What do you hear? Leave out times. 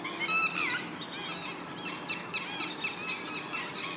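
A flock of black-winged stilts calling.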